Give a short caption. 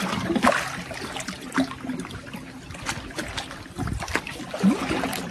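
Shod feet sloshing and splashing through a shallow, fast-flowing stream, with uneven surges of splashing over the steady rush of the water.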